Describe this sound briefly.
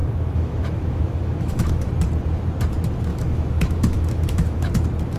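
Typing on a computer keyboard.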